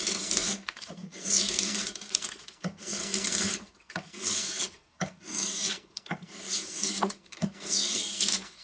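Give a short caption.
Hand edge tools cutting wood.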